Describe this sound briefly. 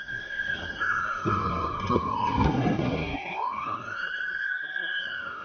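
Fire truck siren wailing.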